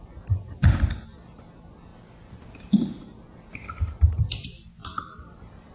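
Computer keyboard keys clicking as someone types, faint, in short bursts of keystrokes with pauses between.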